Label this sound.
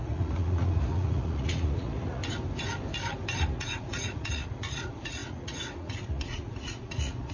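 spatula on griddle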